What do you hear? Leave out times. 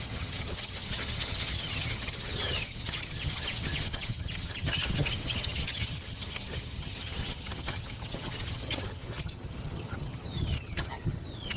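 Bicycle riding over wet pavement and grass, with rolling noise and wind on the microphone. Birds call now and then with short falling whistles.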